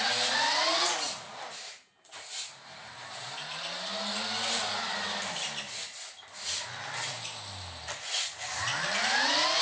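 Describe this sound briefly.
Vintage Taiyo Jet Fighter RC buggy driving fast over a wooden floor, its small electric motor whining. The pitch rises and falls again and again as the car speeds up and slows, with short pauses between runs.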